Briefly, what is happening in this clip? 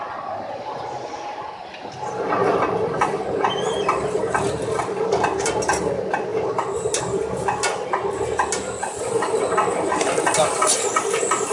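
Fabric inspection machine running a roll of lining fabric through its rollers under a wheeled yard counter.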